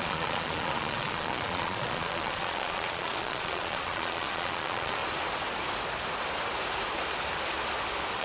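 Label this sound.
creek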